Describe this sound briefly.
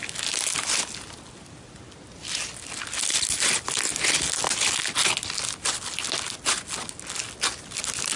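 Slime packed with small pearl beads being squeezed and stretched by hand, the beads rubbing and clicking against each other in bursts of many small clicks.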